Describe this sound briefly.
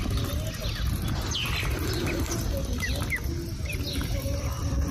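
Domestic ducks and ducklings feeding: faint high duckling peeps and short irregular clicks of bills picking at feed on the ground.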